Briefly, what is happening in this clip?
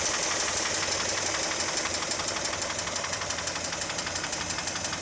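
1946 Chevrolet panel truck's inline six-cylinder engine idling steadily.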